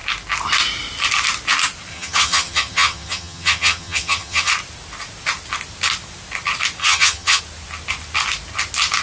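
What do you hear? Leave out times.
Plastic speedcube being turned fast by hand: irregular runs of sharp clicks and clacks as the layers snap round.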